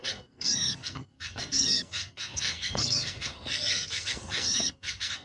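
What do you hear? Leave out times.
Bird-lure recording of small garden birds mixed together (olive-backed sunbird, bar-winged prinia, sooty-headed bulbul and sirtu), calling busily.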